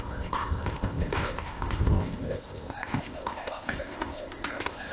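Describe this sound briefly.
Pickleball paddles hitting a plastic ball, with the ball bouncing on the hard court: frequent sharp pops, many of them overlapping from several courts at once, over the chatter of players' voices.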